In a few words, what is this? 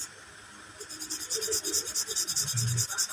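pen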